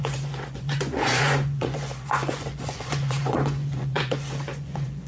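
Objects being handled and moved about: scattered light knocks and clicks, a brief rustle, and one sharper knock about two seconds in, over a steady low hum.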